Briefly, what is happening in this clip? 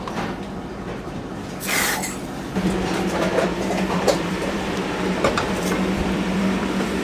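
Kitchen clatter: utensils, containers and a stainless-steel mixing bowl clinking and knocking in quick runs of sharp clicks.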